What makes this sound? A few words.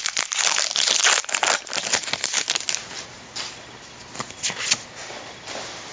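foil wrapper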